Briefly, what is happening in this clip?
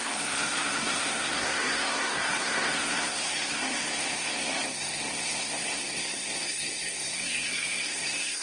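Compressed air hissing steadily from a shop air blow gun forced into the engine's coolant hoses, blasting the old coolant out of the cooling system.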